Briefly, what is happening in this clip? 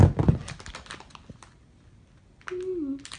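Crinkling of a small plastic bag of beads and the snip of scissors cutting it open, in scattered sharp clicks and crackles.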